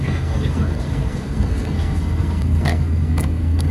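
Steady low hum of an Airbus A350's cabin before takeoff, with a few light clicks in the second half.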